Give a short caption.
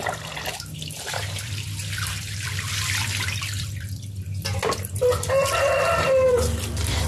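Tap water running steadily into a metal pot of cut fern greens while a hand swishes and rinses them.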